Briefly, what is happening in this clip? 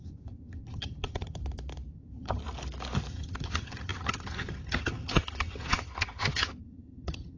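Cardboard blind box being torn open by hand.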